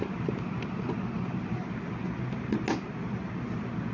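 Two sharp clicks about a fifth of a second apart near the end, over a steady low room hum: a cable plug being pushed into the DSC port of a FlySky TH9X radio transmitter, the connection that switches the transmitter on.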